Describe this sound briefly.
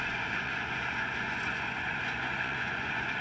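Combine harvester with a six-row Gira Sole sunflower header, running steadily while it harvests dry sunflowers. The steady machine noise grows gradually louder as it comes closer.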